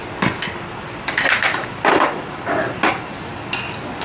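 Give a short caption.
Small metal hand tools, screwdrivers and pliers, clinking and knocking against each other and a tiled floor as they are picked up and handled.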